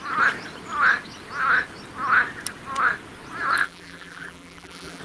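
A duck quacking in an evenly spaced series: six quacks, about one and a half a second, stopping about three and a half seconds in.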